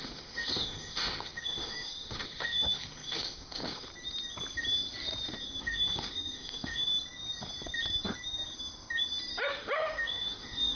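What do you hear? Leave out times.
Night insect chorus of crickets chirping in fast, evenly repeating pulses, over scattered knocks and rustles of a phone being handled close to the microphone.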